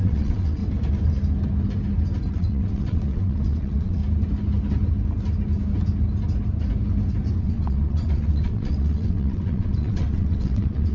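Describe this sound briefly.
Scania OmniCity city bus heard from the passenger cabin while driving, its engine cooling fan running loudly as a steady drone that drowns out the engine, over low road rumble.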